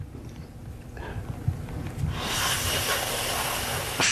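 A long hissing draw of breath through a small hand pipe held to a lighter flame, building over a couple of seconds, loud and steady, then cutting off abruptly near the end. It is a first-timer's inhale, which he thinks drew little smoke.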